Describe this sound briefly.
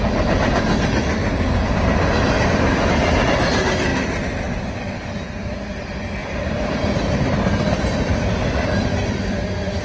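Freight cars of a Union Pacific manifest train rolling past at close range: a loud, steady rumble of steel wheels on rail.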